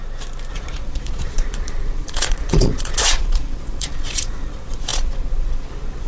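Wrapper of a Bowman Chrome baseball card pack being torn open and crinkled by hand. There is a cluster of sharp rips and crackles about two and a half seconds in, with lighter rustles around it.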